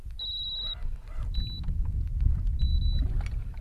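Low, rumbling wind noise buffeting the microphone, with three short, high, steady beeps about a second apart.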